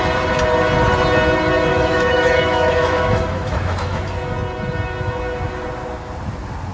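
Diesel locomotive air horn sounding a long, steady chord as the train approaches a grade crossing, a crossing warning, over the train's rumble. It cuts off about three and a half seconds in, and a second, quieter horn blast follows.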